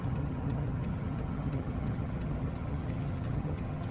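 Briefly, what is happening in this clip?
Car driving on a snowy road, heard from inside the cabin: a steady low rumble of engine and tyres.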